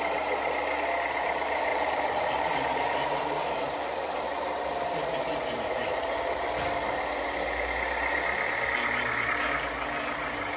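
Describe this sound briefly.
Radio-controlled model trucks running: a steady engine-like drone with a motor whine that wavers slowly up and down in pitch.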